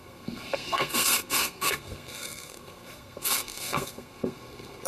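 A screwdriver tip pressing and scraping a wire down onto a solder pad on a circuit board while a soldering iron reheats the joint: short scrapes and rubs with a few sharp clicks, bunched about a second in and again past the middle, with one last click near the end.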